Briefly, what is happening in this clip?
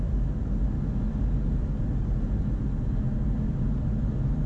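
Hyundai Nexo hydrogen fuel-cell electric SUV accelerating hard from a standstill, heard from inside the cabin.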